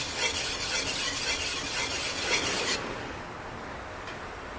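A Master Kuo G-5 clad-steel fish knife is stroked back and forth on a wet Naniwa 600-grit 'Bubble Gum' water stone, making a gritty wet rasp that stops suddenly about three seconds in. At this stage the 600 grit is taking out the belt-grinder scratches on the bevel.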